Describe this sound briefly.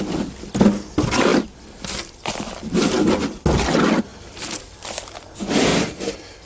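Hands digging and rummaging through compost in a potato pot.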